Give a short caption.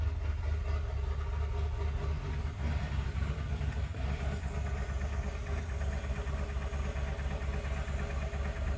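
Ford Bronco's V8 engine idling with the exhaust cutout open, running a little rough.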